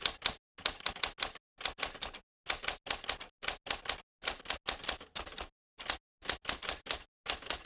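Manual typewriter keys clacking in quick bursts of a few strokes each, with short pauses between the bursts.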